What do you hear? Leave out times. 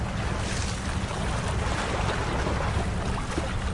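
Lake water lapping and splashing close to the microphone over a steady low wind rumble.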